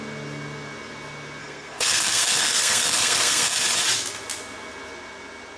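Electric arc welding on steel: about two seconds in the arc strikes and gives a loud, even crackling hiss for about two seconds, then cuts off abruptly as the bead ends.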